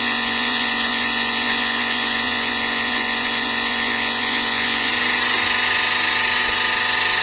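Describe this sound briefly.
Hydraulic power unit of a plate hydraulic flipping machine running with a steady whine of several held tones while the flipping frames tilt up towards vertical.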